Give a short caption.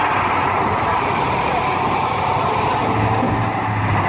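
Diesel engine of a heavy 8x8 military truck carrying a Pantsir-S1 air-defence system, running loudly as it drives slowly past close by.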